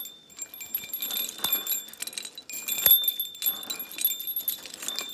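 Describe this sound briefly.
A pet bird plays with a hanging cage toy: a small metal bell jingles and rings over and over among knocks and rattles of the toy.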